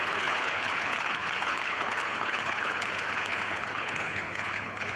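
Church congregation applauding, the clapping fading near the end.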